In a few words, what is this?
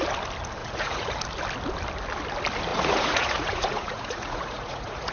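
waves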